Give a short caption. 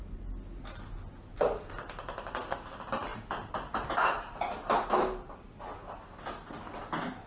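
Ping pong ball bouncing and skittering across a ceramic tile floor as kittens bat it.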